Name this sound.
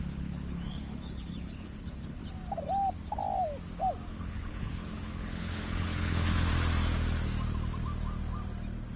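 spotted dove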